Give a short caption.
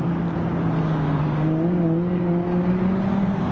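A car's engine driven hard through an autocross course, its pitch repeatedly climbing under acceleration and dropping back on lifts and shifts.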